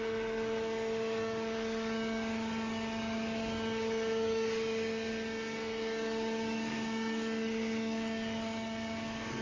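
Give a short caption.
Hydraulic power unit of a waste-paper baler running.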